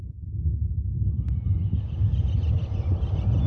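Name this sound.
sound effect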